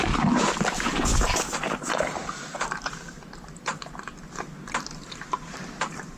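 Horses' lips and muzzles mouthing and nibbling at the camera, rustling and clicking against it. Louder in the first two seconds, then fading to faint scattered clicks.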